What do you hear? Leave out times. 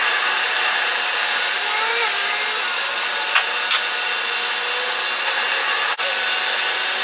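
Steady background hum.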